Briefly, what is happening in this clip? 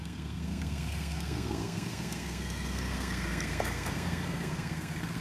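Water flowing out of a borewell pipe, gurgling and splashing into a plastic bucket over a low, steady rumble.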